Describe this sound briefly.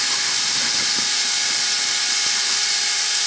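A steady hiss with faint humming tones underneath, unchanging throughout, with a few light taps of wood being handled on the bench.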